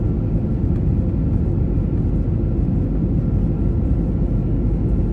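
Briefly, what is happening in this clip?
Airbus A320 cabin noise in flight.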